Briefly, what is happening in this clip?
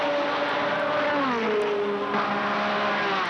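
High-revving racing car engines.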